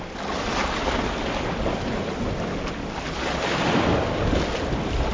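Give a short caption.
Small sea waves washing over a rocky shore.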